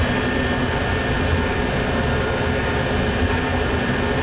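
Tornos-Bechler ENC 162 CNC automatic lathe running: a steady mechanical whir with a constant high whine over a lower hum.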